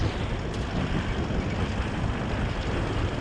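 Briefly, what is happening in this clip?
Four-wheel-drive vehicle driving on an off-road track: steady engine drone and road noise.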